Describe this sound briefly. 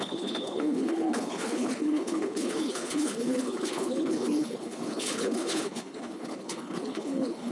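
A flock of domestic pigeons cooing, many low, rolling calls overlapping without a break.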